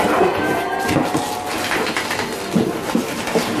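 Corrugated cardboard shipping box being handled and tipped up on a wooden table: repeated scrapes, rustles and knocks of the cardboard.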